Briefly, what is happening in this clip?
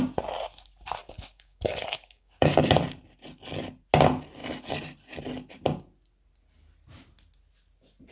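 A spoon stirring and scraping a sticky mouse-glue slime mixture around a plastic bowl in uneven strokes.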